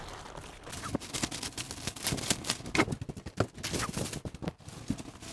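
Thin plastic mattress wrapping rustling and crinkling, with many irregular small crackles, as the vacuum-packed mattress is handled and expands inside it.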